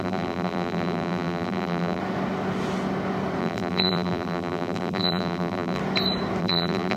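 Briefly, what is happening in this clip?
Voweek 1500W ceramic tower space heater's fan running with a steady hum.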